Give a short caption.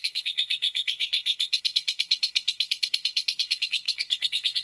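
Lovebird ngekek: one long, unbroken chatter of rapid, high chirps.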